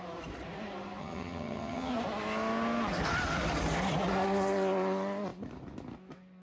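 Volkswagen Polo rally car passing at speed: the engine revs climb, dip at a gear change, and climb again as it comes by. It is loudest in the middle and drops away about two thirds of the way in.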